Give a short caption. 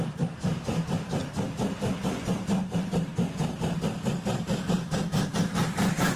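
BR 50 two-cylinder steam locomotive working hard with a train.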